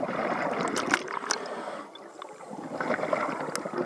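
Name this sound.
scuba bubbles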